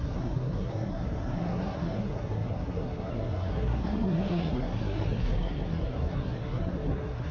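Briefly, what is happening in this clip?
Steady low rumble of city street traffic, vehicle engines and tyres at a busy intersection.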